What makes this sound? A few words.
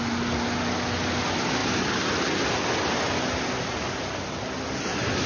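ocean waves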